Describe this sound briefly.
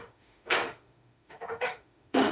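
A string of irregular knocks, clatters and rustles as objects are picked up, moved and set down on a cluttered table, about a dozen separate sounds with short gaps between.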